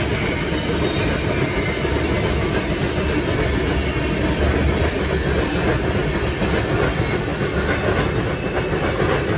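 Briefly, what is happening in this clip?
Freight train rolling past, its cars clattering over the rails.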